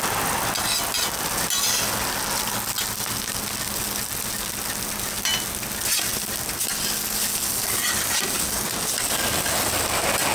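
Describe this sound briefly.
Egg omelette with pepperoni sizzling on a flat steel griddle.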